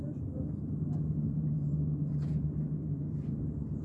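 Aerial cable car cabin moving along its cable: a steady low rumble with a deep hum that grows stronger through the middle and eases near the end, with a few faint clicks.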